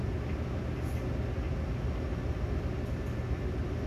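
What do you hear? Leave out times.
Steady low drone of a ship's machinery.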